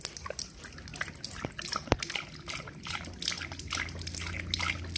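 Water from a garden hose trickling and dripping in small irregular splashes while a husky-type dog drinks from the hose end. A faint low hum comes in about halfway through.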